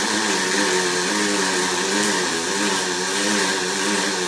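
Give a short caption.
Pulse MIG arc from a Miller XMT 304 welding aluminum, laying a corner-to-corner weld on a fuel tank.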